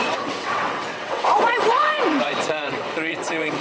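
People's voices in a bowling alley: calls that rise and fall in pitch from about one and a half seconds in, over the hall's background clatter.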